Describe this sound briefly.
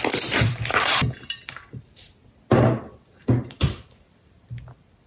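Hands squeezing and kneading a large mass of mixed slime: sticky crackles, pops and squelches in irregular bursts, with a couple of short pauses.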